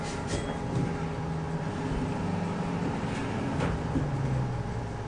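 A steady low rumble with a faint hum, and a few light knocks and clatters of drain hose and plumbing fittings being handled: some right at the start, one about three and a half seconds in and one near the end.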